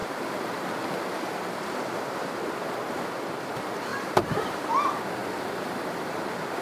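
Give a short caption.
White water rushing through a rocky river rapid.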